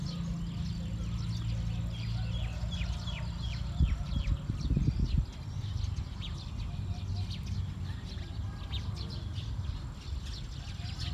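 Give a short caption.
Small birds chirping and twittering throughout, many short calls, over a low outdoor rumble.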